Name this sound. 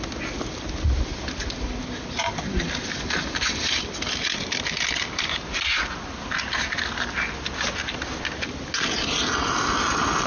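match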